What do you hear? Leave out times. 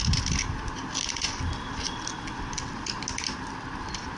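Snap-off utility-knife blade scraping along slate pencils in short, irregular strokes, flaking off chalky crumbs, over a steady faint background hum.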